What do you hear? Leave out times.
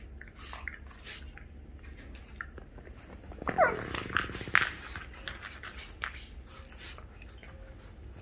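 A dog and a kitten play-fighting: scattered scuffles and sharp clicks, with short animal vocal sounds.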